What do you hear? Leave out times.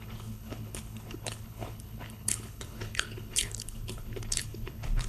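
Close-miked eating sounds: chewing, lip smacking and crunchy bites of puri and aloo.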